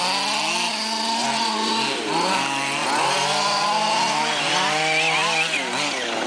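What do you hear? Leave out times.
Small high-revving engine, chainsaw-like in tone, revving up and falling back over and over, with no steady idle between.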